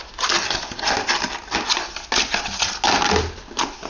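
An empty cardboard paper towel tube being clawed, bitten and kicked by a cat, scraping and knocking on a tile floor. It makes a rapid, irregular run of crunches and scrapes, loudest about three seconds in.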